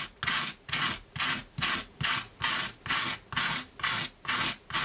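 Hand scraper rasping across the dried, stiff flesh side of a salted squirrel skin stretched tight on cardboard, in quick even strokes about two and a half a second. The scraping is taking off dried salt and membrane to prepare the skin for tanning.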